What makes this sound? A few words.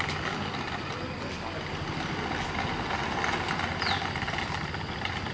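engine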